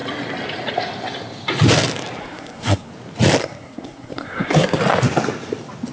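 A few separate knocks and thuds about a second apart, then a quicker run of softer knocks near the end, from a lecturer moving about at the chalkboards.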